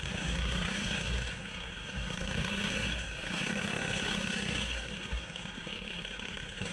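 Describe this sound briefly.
Single-cylinder Briggs & Stratton LO206 four-stroke kart engine running at racing speed, heard from the driver's seat, its note rising and falling as the throttle comes off and back on through the turns of the oval.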